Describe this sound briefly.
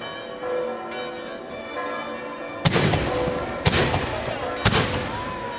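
Church bells ringing.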